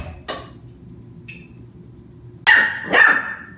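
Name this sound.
dog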